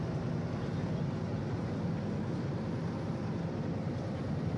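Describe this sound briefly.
Ferryboat under way: a steady engine drone under a broad rushing wash of water along the hull.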